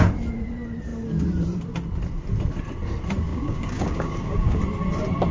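JR Kyushu 817-series electric train (motor car KuMoHa 817-1009) starting off: a sharp burst of air hiss at the start, then its VVVF inverter drive whines over the low rumble of the running gear, a thin tone that glides down and then holds steady.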